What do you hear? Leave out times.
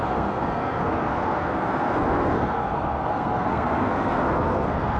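Steady motorway traffic: articulated lorries and cars passing in a continuous wash of tyre noise and diesel engine drone, with engine tones swelling and fading as each vehicle goes by.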